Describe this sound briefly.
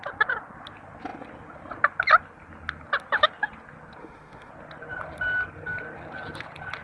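A mixed flock of rock pigeons and rose-ringed parakeets feeding on seed: many short pecking clicks and brief bird calls, coming in clusters.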